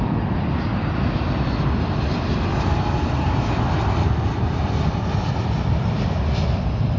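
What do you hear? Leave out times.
Jet airliner flying past.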